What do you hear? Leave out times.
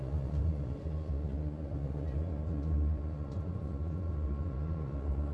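Cabin noise inside a class 158 diesel multiple unit on the move: the low rumble of its underfloor diesel engine and wheels on the rails.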